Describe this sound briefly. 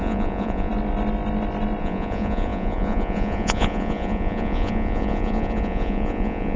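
Luwico capsule coffee machine's pump humming steadily as it brews coffee into a cup.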